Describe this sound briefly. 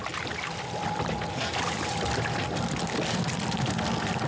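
Water pouring and dripping from a cast net full of pogies as it is hauled out over the side.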